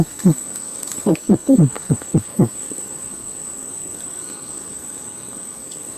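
A person imitating howler monkey calls: a quick run of about nine short grunts, each falling in pitch, stopping a little under three seconds in. A steady high insect whine runs underneath and is left alone afterwards.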